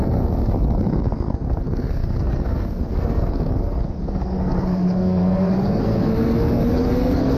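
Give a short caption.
Racing snowmobile's engine running at speed under heavy wind buffeting the microphone.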